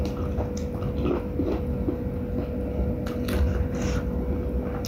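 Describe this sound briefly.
Close-miked mouth sounds of someone chewing a mouthful of soup: a few scattered soft wet clicks and smacks over a faint steady hum.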